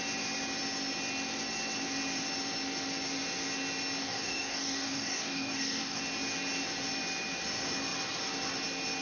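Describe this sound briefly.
Okuma MB-5000HII horizontal machining center running with its spindle turning: a steady, unchanging whine of fixed tones under a constant hiss.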